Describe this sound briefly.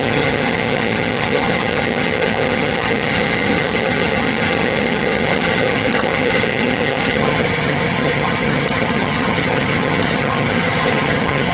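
Steady machine hum with hiss, holding several fixed tones.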